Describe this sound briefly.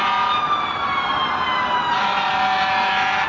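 Several emergency vehicle sirens sounding at once, their wails sliding up and down in pitch and overlapping, over steady held tones.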